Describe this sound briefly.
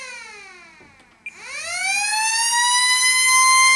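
Resin 3D-printed tornado siren driven by a miniquad brushless motor.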